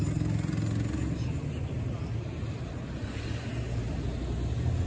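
Medium-duty box truck's engine running loudly and steadily as the truck drives slowly past, a deep, low engine note with road noise over it.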